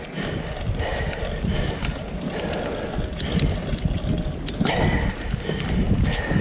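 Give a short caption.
Mountain bike rolling along a dirt singletrack over dry fallen leaves.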